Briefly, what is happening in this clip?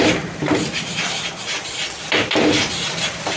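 Chalk writing on a blackboard: faint scratches and a few short taps and strokes, coming in small clusters.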